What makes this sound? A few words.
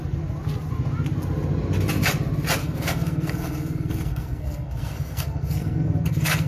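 shovel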